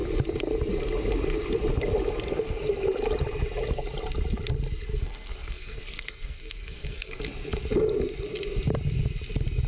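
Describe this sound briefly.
Muffled, churning water noise with gurgling, as picked up by a camera held underwater.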